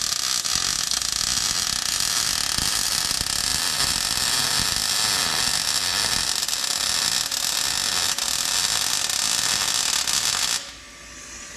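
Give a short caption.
MIG welder running a bead on steel.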